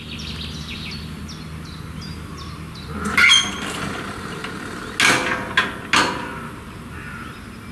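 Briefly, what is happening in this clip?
A passing train's rumble fades out.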